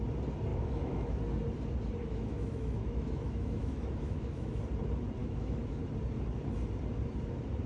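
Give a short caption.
Alstom Movia R151 metro train running between stations, heard from inside the car: a steady rumble of wheels on rail with a constant hum.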